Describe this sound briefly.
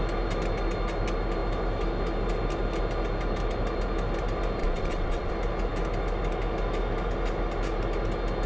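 EMD SD40 locomotive's 16-cylinder two-stroke diesel idling steadily while stopped, with scattered faint clicks over it.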